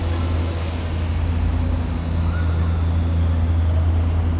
Soundscapes > Urban
Summer Evening in a Residential Area of St Petersburg
Ремонт улицы возле 539 школы Санкт-Петербурга. Спальный район, 25 июля 2025 года Street repair near School No. 539 in St. Petersburg.Residential area, recorded on July 25th, 2025 using ZOOM IQ7.
Russia, City, Urban, Street, Saint-Petersburg